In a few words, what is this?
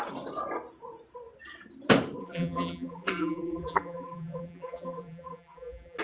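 ladle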